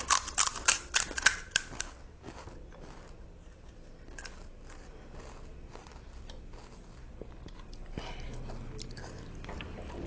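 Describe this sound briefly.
Crisp, hollow pani puri shells being cracked open with the fingers.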